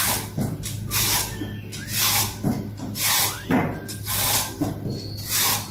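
Vegetable peeler scraping the skin off a carrot in short strokes, about one a second.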